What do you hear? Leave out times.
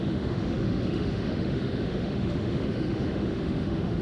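Steady low rumble inside a Boeing 787-9 airliner cabin on landing approach: engine and airflow noise heard from a window seat beside the engine, even throughout with no distinct tones.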